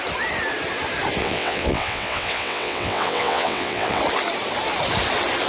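Small waves lapping over a shallow pebbly shore, with wind buffeting the microphone and a low thump about two seconds in.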